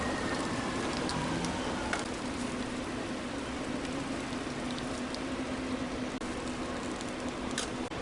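Burger patties, egg and bacon sizzling on a flat-top griddle, a steady hiss over a low hum. A metal spatula clicks sharply against the griddle twice, once about one and a half seconds in and once near the end.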